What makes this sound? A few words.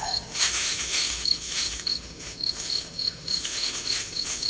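cricket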